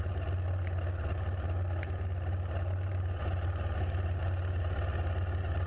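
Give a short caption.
Enduro motorcycle engine running steadily while riding.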